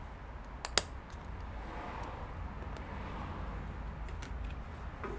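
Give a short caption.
A small screwdriver working at a laptop's metal hinge bracket: scattered light clicks and taps.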